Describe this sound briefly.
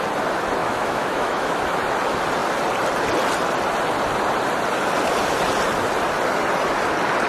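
Fast river current rushing over rocky rapids, a steady noise of water, with wind gusting on the microphone now and then.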